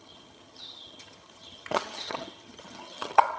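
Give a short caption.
Knocks and clatter of steel parts being handled and set down on cardboard over concrete: the removed front hub and brake dust shield of a Ford Ranger.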